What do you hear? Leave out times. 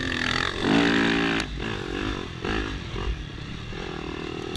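Dirt bike engine under hard trail riding, its pitch climbing and falling again and again with throttle and gear changes, broken by a few sharp knocks and clatter from the bike over rough ground.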